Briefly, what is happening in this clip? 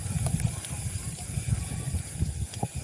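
Mountain bike descending a dirt singletrack, heard as heavy wind buffeting on the microphone with a steady hiss, plus the rattle of the bike and a few sharp knocks as it hits bumps.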